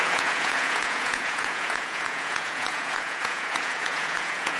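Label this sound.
applause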